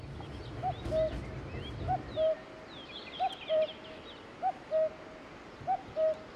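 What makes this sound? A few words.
bird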